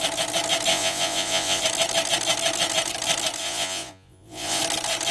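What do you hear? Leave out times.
FS-76MD fur sewing machine (봉조기) running at speed, an even rhythmic clatter over a steady hum, as it stitches a thick fur-coat seam fed between its two feed discs.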